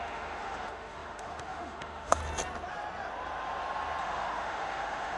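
Cricket stadium crowd noise, with a single sharp crack of bat hitting ball about two seconds in and the crowd swelling a little after it.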